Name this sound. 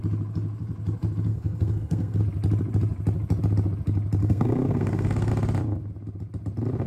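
motorcycle engine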